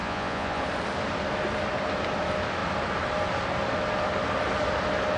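Ship's engine running steadily as the vessel passes: a continuous drone with a held hum on top.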